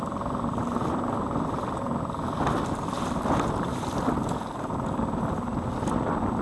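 Small gas outboard motor running steadily at speed, with the Pelican Bass Raider's hull slapping through choppy water and spray splashing over the bow a few times.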